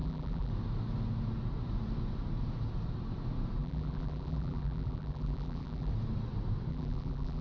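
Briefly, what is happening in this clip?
Steady road and engine noise inside a Honda Civic's cabin cruising at highway speed.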